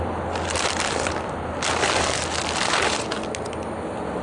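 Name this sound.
snack packaging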